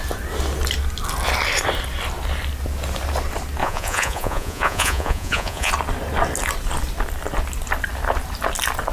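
Close-miked chewing of a mouthful of rice, with many irregular wet mouth clicks and smacks, and fingers squishing curry-soaked rice.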